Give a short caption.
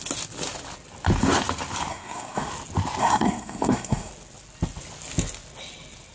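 White shaving-foam slime being kneaded and scraped off the sides of a plastic tub.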